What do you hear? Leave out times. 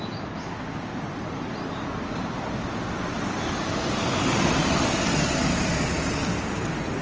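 A car driving past close by.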